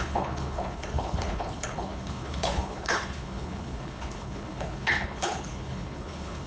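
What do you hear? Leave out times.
Irregular small metallic ticks and clicks of steel guitar strings and tuning machines as a new string is threaded onto a tuning post and wound by hand on a 12-string acoustic guitar's headstock.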